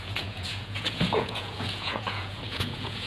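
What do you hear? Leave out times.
A Labrador retriever playing tug-of-war with a cloth: the dog's play noises, with the fabric rustling in a run of short scuffs and clicks.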